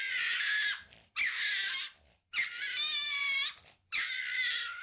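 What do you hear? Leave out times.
A cat and a French bulldog squabbling: a few short sharp cries.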